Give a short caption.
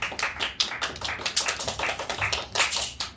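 Small audience applauding.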